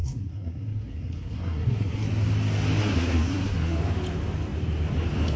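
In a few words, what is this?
vehicle engine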